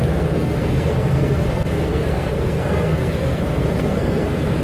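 A steady low hum with no clear rise, fall or strokes.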